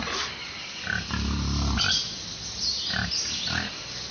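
Wild boars grunting: several short, low grunts and one longer, louder grunt about one and a half seconds in.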